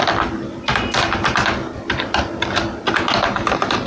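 Typing on a computer keyboard: quick key clicks in several short bursts, with brief pauses between them.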